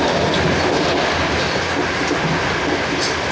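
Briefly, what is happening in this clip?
Steady rolling noise of a passenger coach of an express train at speed, heard from inside, with wheels clicking over the rails.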